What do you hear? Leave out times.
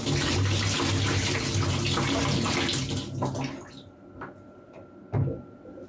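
Kitchen tap running into a stainless steel sink while a pear is rinsed under it by hand.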